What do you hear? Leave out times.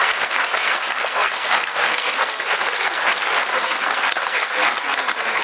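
A large audience applauding in a standing ovation.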